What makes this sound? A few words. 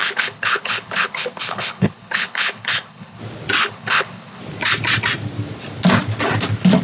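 paintbrush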